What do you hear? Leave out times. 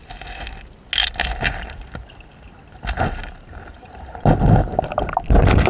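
Water sloshing and splashing around an underwater camera housing in a shallow river, in irregular bursts that grow louder.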